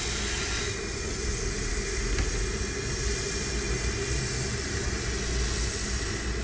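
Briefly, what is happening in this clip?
Ffestiniog Railway steam locomotive Blanche, a Hunslet saddle tank, hissing steam steadily over a low rumble as it moves along the station track.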